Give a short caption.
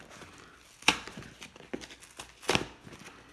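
Cardboard shipping box being torn open by hand: a string of irregular rips and crinkles.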